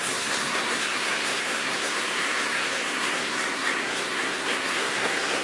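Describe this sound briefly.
Audience applause that breaks out as the last piano chord ends and keeps up at an even level.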